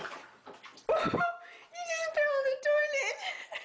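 Water splashing in a toilet bowl as a cat scrambles out of it. About a second in, a person lets out a long, high-pitched cry lasting about two seconds, louder than the splashing.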